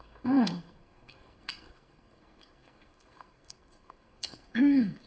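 A person eating with her mouth close to the microphone: soft chewing clicks and lip smacks, and two short hummed "mmm"s of enjoyment, one just after the start and one about four and a half seconds in.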